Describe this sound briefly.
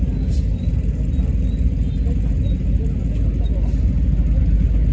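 A heavy dump truck's diesel engine running steadily, a low rumble that stays even throughout.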